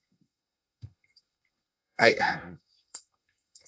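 Mostly dead silence, broken by a brief low thump about a second in, a man's short spoken "I" a little after two seconds, then a sharp click and two tiny ticks near the end.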